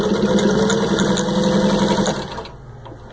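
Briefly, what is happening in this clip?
1935 Singer 15-91 sewing machine stitching through four layers of leather.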